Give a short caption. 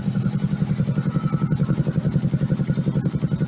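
Wayne 425-litre, 40 cfm air compressor running: its 10 hp electric motor drives the belt-driven two-cylinder piston pump with a steady, rhythmic pulse as it fills the tank.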